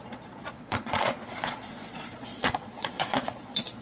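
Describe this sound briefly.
Scattered sharp clicks and taps, about a dozen, from handling a small die-cast toy car.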